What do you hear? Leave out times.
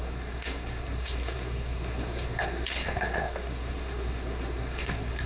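Scattered light clicks and taps as hands handle pomegranates on a wooden plate and break one open, over a steady low hum.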